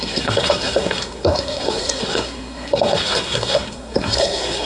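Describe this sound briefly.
Wooden spoon stirring egg salad in a stainless steel mixing bowl, knocking against the metal now and then.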